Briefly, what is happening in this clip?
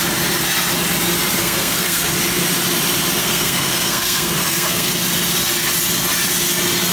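CNC plasma cutter torch cutting steel sheet.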